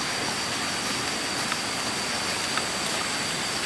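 Steady outdoor background noise: an even hiss with a faint, steady high-pitched tone running through it.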